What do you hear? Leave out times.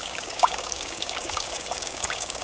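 Small streams of water trickling down mossy rocks, a steady splashing trickle dotted with many little drips.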